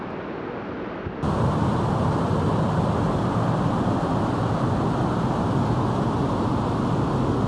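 Tall waterfall's steady rush of falling water. It is quieter at first, then louder and fuller from about a second in.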